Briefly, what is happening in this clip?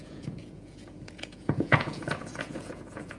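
A stack of baseball cards being handled.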